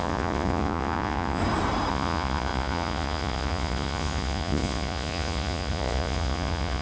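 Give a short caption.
Loaded container wagons of a freight train rolling steadily past on the rails.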